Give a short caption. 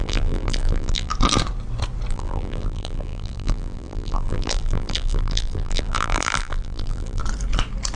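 Close-miked crunching and cracking of cooked crab shells being bitten open, with chewing between the cracks.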